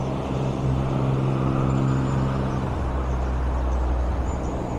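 Low steady hum of a vehicle engine running, its higher tones fading about two and a half seconds in while the deepest hum carries on; faint high chirps sound above it.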